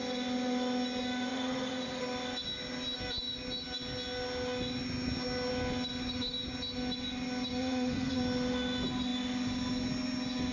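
CNC router spindle running steadily with a constant hum as its bit cuts a groove along a wooden border board. Short bursts of rough cutting noise come about three seconds in, again past the middle, and near the end.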